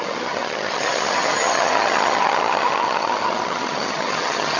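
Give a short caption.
Southern multiple-unit passenger train approaching and running past close by the platform.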